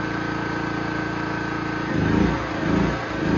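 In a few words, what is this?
generator engine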